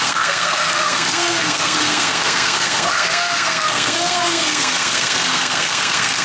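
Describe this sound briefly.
Water running steadily into a bathtub, a constant rush at an even level throughout.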